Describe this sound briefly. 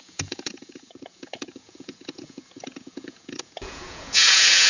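Shredded burdock root sizzling in a hot frying pan, in several stretches of steady hiss that start and stop abruptly, two of them much louder. Light clicks and taps from a utensil fall in the quieter gaps.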